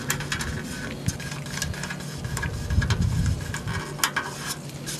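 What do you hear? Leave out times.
Air-driven paint spray gun hissing in long spurts broken by short gaps as the trigger is let off and squeezed again.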